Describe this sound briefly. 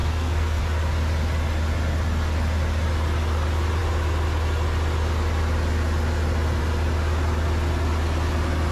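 Steady engine drone with a loud low hum and a few constant tones above it, unchanging throughout.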